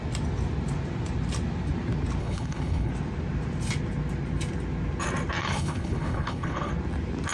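Kittens playing on a hard floor: faint scattered clicks and scuffs, with two short, louder rustling scrapes, one a little past halfway and one near the end.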